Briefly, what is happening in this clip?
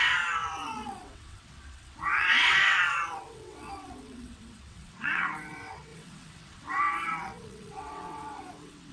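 Two cats yowling at each other in a face-to-face standoff.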